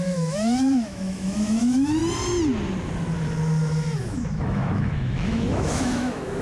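FPV quadcopter's brushless motors and propellers whining over wind rush, the pitch rising and falling with the throttle, heard through the onboard GoPro's microphone. A little past halfway the pitch falls away into a rougher rush for about a second, then the whine climbs back.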